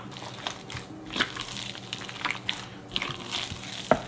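Bare hands kneading soft masa dough in a glass bowl of melted lard, giving irregular short wet squelches, about two a second.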